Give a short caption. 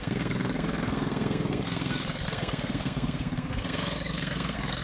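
Predator 212cc single-cylinder four-stroke engine on a mini bike running under way.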